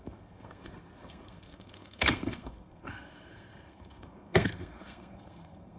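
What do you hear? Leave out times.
A knife blade pried into the heel of a leather boot, with short cracks and snaps as the old heel and its compressed-paper-and-cardboard heel base break apart.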